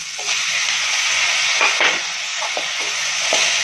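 Chopped tomatoes and onions sizzling in hot oil in an aluminium kadai, stirred with a perforated steel ladle that scrapes the pan. The sizzle swells about half a second in, and two sharp metal clinks come about two seconds in.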